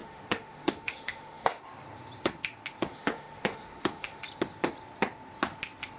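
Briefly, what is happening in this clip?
Body percussion.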